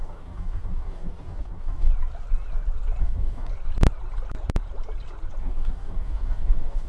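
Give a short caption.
River water running with a steady low rumble underneath.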